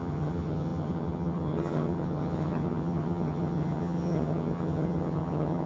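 Gulfstream G550's twin rear-mounted Rolls-Royce BR710 turbofans at climb power during a go-around, a steady jet rumble from the ground, with a brief click about one and a half seconds in.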